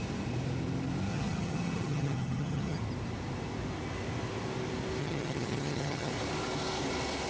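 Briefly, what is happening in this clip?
An ATR twin-turboprop airliner slowing on its landing rollout, its engine and propeller whine falling in pitch.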